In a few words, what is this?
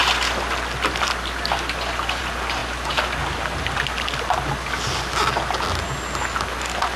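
water lapping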